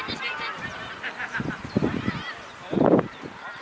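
Distant high-pitched shouts and calls of young football players across the pitch, with one louder shout about three seconds in.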